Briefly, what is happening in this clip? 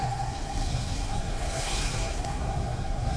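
XINLIN X162 micro quadcopter's motors and propellers whining in flight, the pitch wavering up and down with the throttle and steering.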